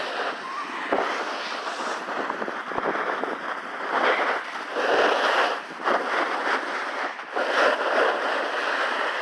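Skiing or snowboarding edges scraping and chattering over hard-packed snow in rough, crackling swells, with occasional sharp clicks.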